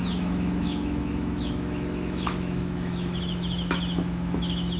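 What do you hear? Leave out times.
Tennis ball struck back and forth.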